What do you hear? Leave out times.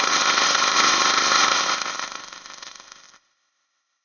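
Film projector running: a steady, rapid mechanical clatter with a whirring hum.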